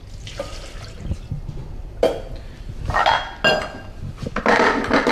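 Milk pouring from a stainless steel jug into a Thermomix bowl as a soft, steady pour. From about two seconds in come knocks and clinks as the jug is set down and the Thermomix lid is handled, loudest near the end as the lid goes on.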